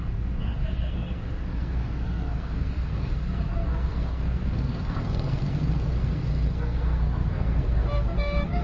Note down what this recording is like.
Selling ice cream, Sony PCM D50 + Soundman OKM II